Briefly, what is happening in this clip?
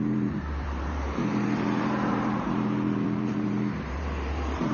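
JBL Charge 3 portable Bluetooth speaker playing a bass-heavy track loudly, its passive bass radiator working hard.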